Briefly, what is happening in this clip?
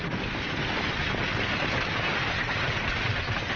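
Horse-drawn stagecoach approaching: the team's hoofbeats and the coach's rattling wheels make a dense, continuous clatter that gets a little louder as it comes near.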